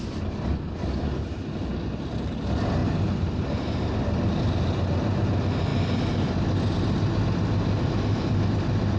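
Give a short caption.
Diesel engine of a 2001 Mercedes Atlas coach idling steadily, heard from the back seats inside the cabin.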